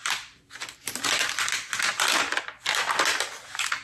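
Thick clear plastic cover on a diamond painting canvas crinkling and crackling as hands peel it back and press it flat, in irregular clusters of crackles with short pauses between.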